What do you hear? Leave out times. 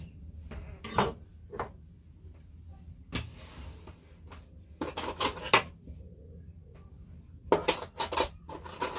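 Metal spoon clinking against a plate while pomegranate seeds are spooned into a plastic blender cup.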